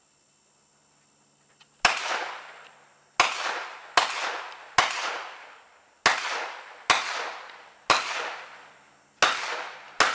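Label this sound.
gunshot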